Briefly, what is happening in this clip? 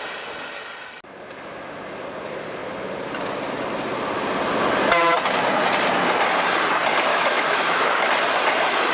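Long-distance passenger train of blue-and-white coaches passing close at speed, a steady loud rumble and rattle of wheels and cars with clickety-clack over the rail joints.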